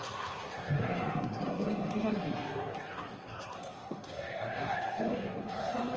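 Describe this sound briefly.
Live basketball game sound in a gym: the ball bouncing on the hardwood court amid shouting voices of players and spectators, echoing through the large hall.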